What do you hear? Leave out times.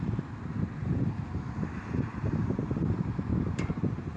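Distant Cat D7R bulldozer's diesel engine running steadily as it works dirt, heard as a faint low hum under gusty wind buffeting the microphone.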